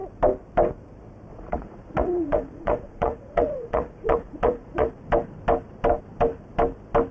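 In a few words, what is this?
knocking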